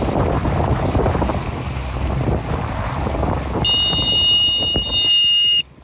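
Wind buffeting the microphone over splashing, choppy water while moving across open water. About three and a half seconds in, a steady high-pitched tone sounds for about two seconds. Then the wind noise cuts off suddenly, leaving a faint, much quieter rush.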